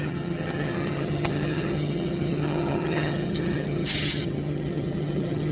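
Truck engine idling steadily, with one short hiss of air a little over three and a half seconds in as a dial tire gauge is pressed onto the tire's valve stem.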